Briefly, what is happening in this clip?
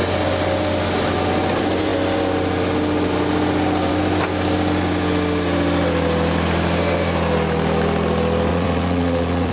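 A chainsaw cutting through a log.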